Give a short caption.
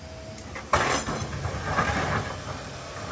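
Kobelco excavator's diesel engine running steadily, with repeated irregular knocks and scrapes as the bucket works against rock.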